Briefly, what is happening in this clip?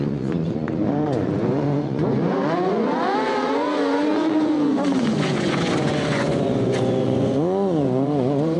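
Stunt motorcycle engine revving during a wheelie, its pitch swinging up and down as the throttle is worked.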